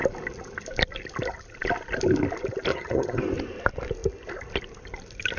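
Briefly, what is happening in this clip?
Seawater sloshing and gurgling, with irregular bubbling and splashes.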